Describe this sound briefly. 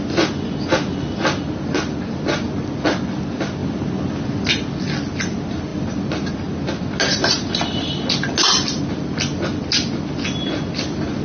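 Close-up eating sounds: crisp potato chips crunching and being chewed, with a steel spoon clinking and scraping on a steel plate of poha.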